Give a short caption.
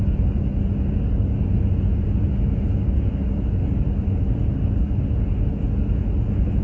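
Steady low rumble of a container ship under way, with a constant hum running through it from the ship's engine and machinery.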